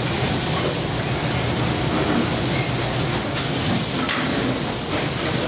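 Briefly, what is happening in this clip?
Steady noise of a commercial kitchen range and its extraction, with a few faint clinks of a metal spoon against the pan and plate.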